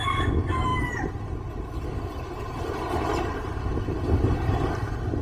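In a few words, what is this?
rooster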